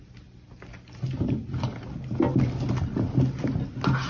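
Handling noise from about a second in: cloth rustling and small irregular knocks as a wire roasting rack carrying a roast duck is gripped with towels and shifted in a stainless steel roasting pan. The sharpest knock comes about midway.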